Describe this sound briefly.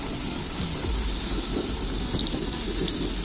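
Whole potatoes deep-frying in hot oil in a cast-iron kazan: a steady sizzle, with a few light clicks of a metal skimmer against the pot.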